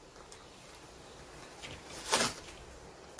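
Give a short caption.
Masking tape and paper rustling and crinkling as gloved hands lay it and press it down, with scattered small clicks.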